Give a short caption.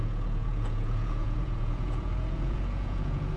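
Kubota M6040 tractor's four-cylinder diesel engine running steadily while plowing snow.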